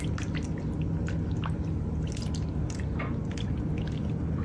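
Lumpy liquid mixture poured from a glass bowl onto broccoli and noodles in a casserole dish: soft wet splats and drips, over a steady low hum.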